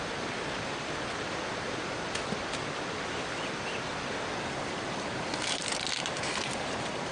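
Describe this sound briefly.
A steady outdoor hiss with scattered short rustles and snaps.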